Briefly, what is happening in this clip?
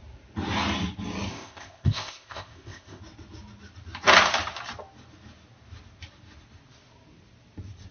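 Kraft pattern paper rustling and rubbing as a plastic set square is shifted over it.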